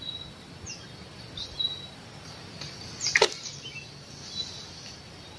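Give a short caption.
Small birds chirping in short, high calls, with a few quick falling notes, over a faint steady hiss.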